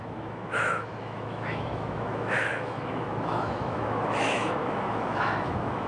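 A woman breathing hard through banded squat reps: a short, sharp, hissing exhale about every two seconds, four in all, with quieter breaths in between.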